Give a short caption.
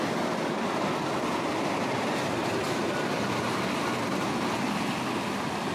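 Busy road traffic: double-decker buses and cars passing close by, a steady wash of engine and tyre noise.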